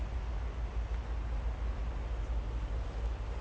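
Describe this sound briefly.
Wind buffeting the microphone: a steady low rumble that swells and dips, with a faint hiss above it.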